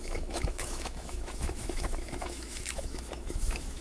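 Close-miked chewing of a mouthful of Whopper Jr. burger: a run of small, quick mouth clicks.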